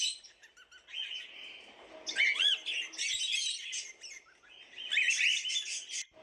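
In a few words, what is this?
cockatiel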